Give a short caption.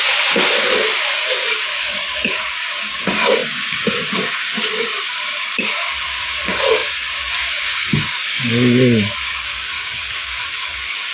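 Firewood burning in a clay stove.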